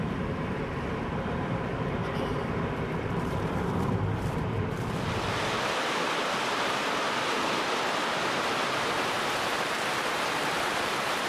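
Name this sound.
rain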